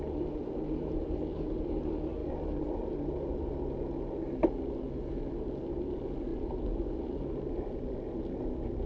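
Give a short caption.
Steady low rumble of a bicycle ride, wind and tyre noise on the camera.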